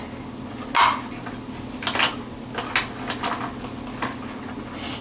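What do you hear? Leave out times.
Scattered light clicks and knocks of plastic as a toy ice cream truck and a small penguin doll are handled and the doll is fitted into the truck.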